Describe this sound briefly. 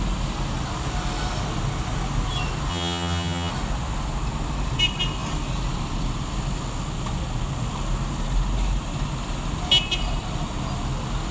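Congested city traffic heard from inside a car: a steady low hum of idling engines.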